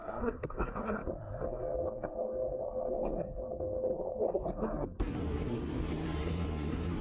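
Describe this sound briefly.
Muffled underwater sound with a few knocks.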